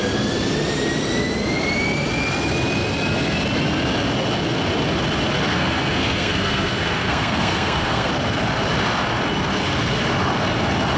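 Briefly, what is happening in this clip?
Jet engines of an Airbus A321 spooling up to takeoff thrust for the takeoff roll.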